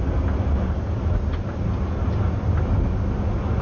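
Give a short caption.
Tramway Français Standard (TFS) tram running along street track, heard from inside the driver's cab: a steady low rumble from wheels and running gear with faint scattered clicks.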